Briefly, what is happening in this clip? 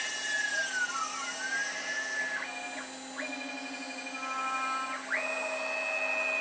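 6040 CNC router milling ABS plastic with a single-flute carbide end mill on a circular contour.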